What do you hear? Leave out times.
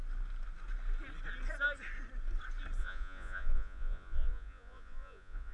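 Wind rumbling on an action camera's microphone over river water splashing and lapping against an inflatable raft, with occasional knocks and splashes from paddles.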